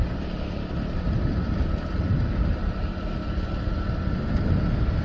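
Motorcycle running steadily at cruising speed on a paved road, with wind noise on the microphone and a faint steady whine above the engine rumble.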